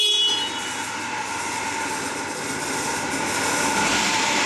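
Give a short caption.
Honda PAX EVE scooter engine running steadily with a light, high-pitched note.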